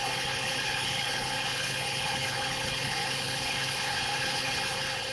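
A Deutz-Fahr 5110 G tractor running steadily under load, driving a GL1 Kompass Avant 500 boom flail mulcher whose rotor is spinning and cutting grass. It is an even, unchanging machine hum with a high hiss over it, and it fades out near the end.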